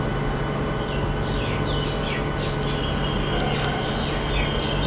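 Birds chirping in a quick series of short falling calls over a steady low hum.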